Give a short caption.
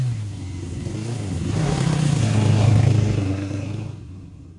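Motorcycle engine revving, its pitch rising and falling.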